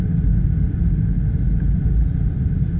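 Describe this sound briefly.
Steady low rumble of a Boeing 737-700 airliner on descent, heard inside the passenger cabin: jet engine and airflow noise.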